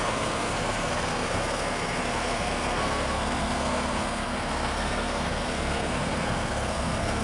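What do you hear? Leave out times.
A Caterpillar C15 inline-six diesel in a Peterbilt 386 day cab idling steadily, a heavy, even diesel rumble with a broad hiss over it.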